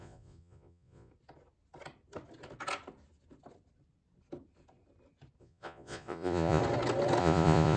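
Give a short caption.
Domestic sewing machine stitching down a folded fabric strap.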